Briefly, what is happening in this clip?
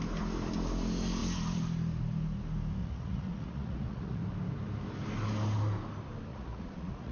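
Street traffic: cars passing one at a time on the adjacent road.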